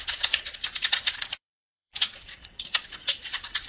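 Fast typing on a computer keyboard: a quick run of key clicks, broken once by about half a second of dead silence one and a half seconds in.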